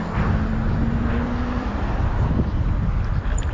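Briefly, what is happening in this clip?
Wind rushing over the microphone and tyre noise from a Segway Ninebot Max electric scooter riding along a street, a steady low rumble throughout.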